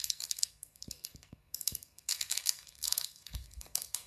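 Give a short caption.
Plastic candy wrapper being torn open and crinkled by hand, in quick irregular bursts of crackling with a few short pauses.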